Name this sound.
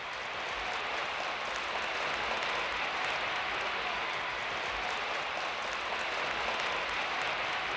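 crowd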